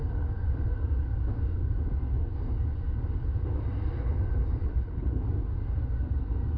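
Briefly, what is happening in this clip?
JR East Joban line electric commuter train running at speed, heard from inside the driver's cab: a steady low rumble of wheels on rail.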